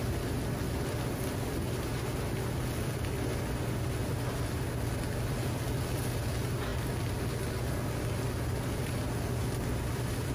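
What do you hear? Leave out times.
Steady rushing noise with a constant low hum from running commercial kitchen equipment.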